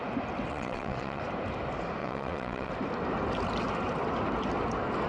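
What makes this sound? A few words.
rushing noise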